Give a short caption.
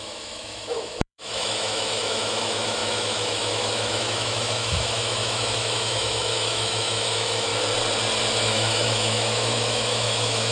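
Parrot AR.Drone quadcopter flying, its four electric rotors giving a steady buzzing whine.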